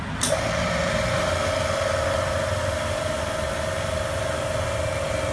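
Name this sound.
misting pump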